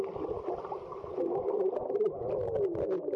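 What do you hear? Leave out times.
Muffled underwater churning and bubbling of pool water heard through a submerged camera's microphone, with wavering squeaky tones rising and falling through it. It is steady and loud.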